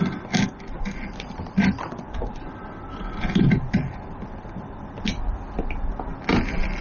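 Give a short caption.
Hand carving tools cutting into cottonwood bark: short slicing and scraping cuts in irregular clusters, with pauses between them.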